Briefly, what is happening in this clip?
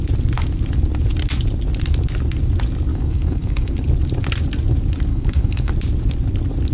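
Wood fire burning in a fireplace: a steady low rumble of flames under constant small crackles.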